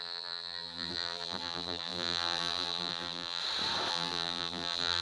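Ford Focus ST Mk3's turbocharged four-cylinder engine running, heard from the open engine bay, with a steady high whine over the engine noise.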